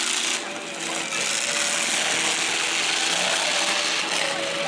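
Demolition derby cars' engines running and revving together, a harsh rasping noise that dips briefly about half a second in.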